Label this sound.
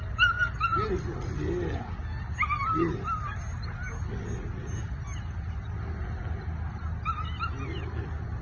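puppy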